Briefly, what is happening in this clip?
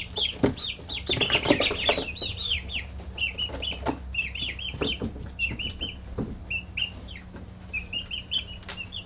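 Young chickens peeping in a brooder.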